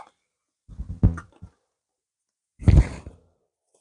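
A man's breath: three short exhales, one at the start, one about a second in and one near three seconds, with dead silence between them.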